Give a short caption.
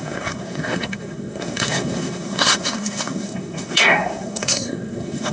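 Crunching footsteps on shell gravel with scattered sharp knocks and clinks.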